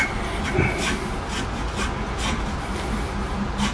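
Steel wire saw drawn back and forth through PVC pipe, a soft rubbing rasp with several faint strokes. The wire cuts by friction heat, melting the plastic, and is close to finishing the cut.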